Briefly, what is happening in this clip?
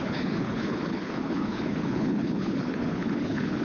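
Skis sliding over a groomed snow piste at speed, with wind rushing over the microphone.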